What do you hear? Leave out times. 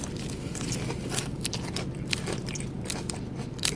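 Close-up chewing and crunching of a dressed lettuce and boiled-egg salad, with irregular sharp clicks of a fork picking at a plastic clamshell container, over a steady low hum.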